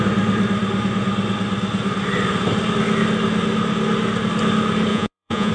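An engine idling steadily, most likely a moored fishing boat's motor in the harbour, a low even hum with a fast regular beat. The sound cuts out completely for a moment near the end.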